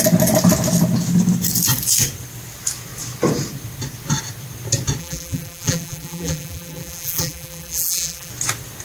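Blue painter's tape being peeled off a wooden rifle stock: small crackling rustles and scratches, with a few sharper rips about two seconds in and again near the end.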